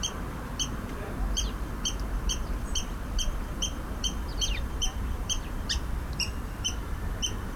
Baie de mémard, Aix-les-Bains, France - Poule d'eau
Sur un ponton flottant baies de Mémard au bord de l'eau près d'une roselière, faible activité des oiseaux en cette saison, les cris répétitifs d'une poule d'eau, quelques moineaux, des canards colvert, goelands au loin.....
France métropolitaine, France, 2 October 2022